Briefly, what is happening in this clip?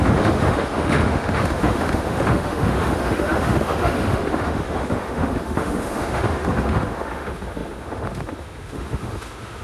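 Wind rushing over the microphone of a rider on a Yamaha R15 V4 motorcycle, with the bike's engine and road noise beneath.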